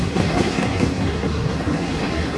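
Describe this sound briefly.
Cars of a doublestack intermodal freight train rolling past: a steady rumble of steel wheels on rail with repeated clicks as the wheels cross rail joints.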